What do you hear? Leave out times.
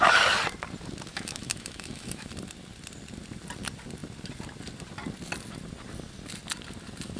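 Wood fire crackling in a small folding stove, with scattered sharp pops, mixed with the scraping of a pocket knife peeling a vegetable.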